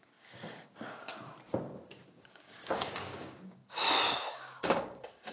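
Front door of an apartment being pushed shut, ending in sharp latch clicks about four and a half seconds in, amid rustling clothes and footsteps. There is a heavy breath about three and a half seconds in, the loudest sound.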